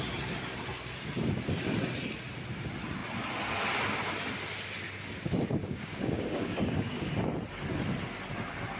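Heavy diesel cargo trucks and motorcycles passing close by on a wet road, tyre noise hissing on the wet surface, with a deep engine rumble that swells as each truck goes by, loudest in the second half.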